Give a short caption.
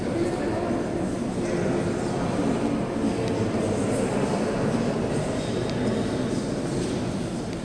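Steady murmur of many overlapping voices, with no single word standing out.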